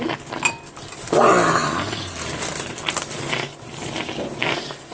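Rustling and crinkling of paper tissues being pulled from a soft plastic tissue pack and handled. About one and a half seconds in, a short vocal sound from a person cuts across it.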